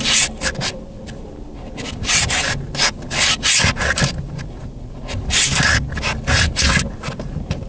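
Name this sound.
paper yarn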